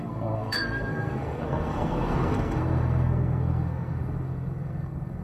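Two sharp metallic clinks, the second the louder and briefly ringing, as the fish and line are hauled up over the bridge railing, then a car passing on the road alongside, its engine and tyre noise swelling and fading, with a soft tap near the end.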